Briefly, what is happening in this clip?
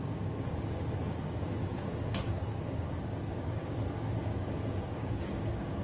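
Metal spatula clinking and scraping against a stainless steel pan as stir-fried corn is scooped into a bowl: a few sharp clinks.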